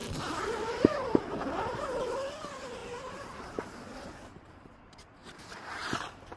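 Tent door zipper being pulled open: one long raspy slide lasting about three and a half seconds. Near the end comes a short rustle of tent fabric as the flap is pushed aside.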